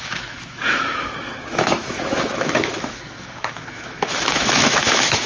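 Plastic bag crinkling and rustling as it is handled: a few scattered rustles at first, then louder and almost continuous over the last two seconds.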